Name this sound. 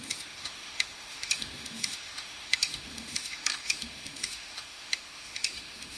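hard drive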